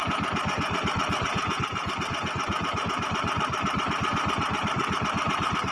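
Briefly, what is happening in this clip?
Small fishing boat's engine running steadily at an even speed with a fast, regular clatter.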